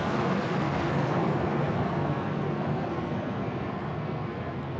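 Steady loud rushing noise with a low hum under it, from car wash machinery running, easing off slightly toward the end.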